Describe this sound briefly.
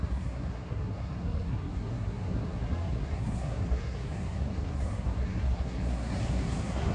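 Steady rumble of city traffic, cars and buses, from a busy avenue.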